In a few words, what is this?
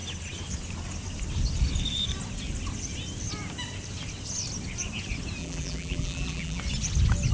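bird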